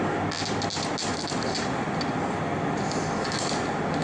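Soft scratches and clicks of fingers working bracelet threads against a wooden tabletop while tying friendship-bracelet knots, in two short clusters, the first about half a second in and the second just after three seconds, over a steady faint room hum.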